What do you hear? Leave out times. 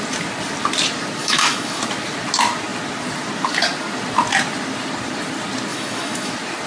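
A German shepherd chewing raw chicken, bones included.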